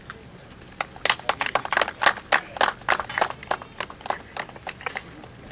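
Scattered applause from a small group of people clapping, starting about half a second in and dying away near the end, over a steady low rumble.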